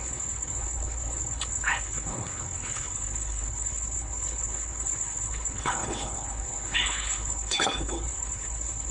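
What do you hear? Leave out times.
Steady high-pitched drone of insects in unbroken chorus.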